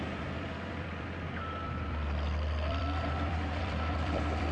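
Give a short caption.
Diesel road rollers working on a dirt road base.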